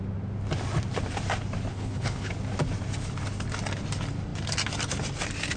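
Soft rustling of clothing and paper with small clicks and taps as a man digs out and handles banknotes, with one sharper click near the middle.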